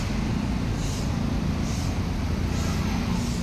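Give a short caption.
Steady rumble of road traffic.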